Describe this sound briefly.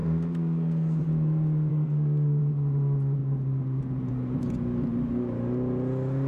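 Subaru BRZ's flat-four engine and exhaust, heard from inside the cabin while driving: a steady, loud drone at fairly even revs. The exhaust leak has just been repaired at a muffler shop, and the system now sounds louder.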